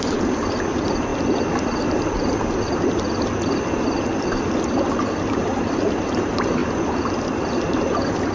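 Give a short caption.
Night ambience of gently running water, with insects chirping in a high, repeating pattern. A couple of single water drips plink.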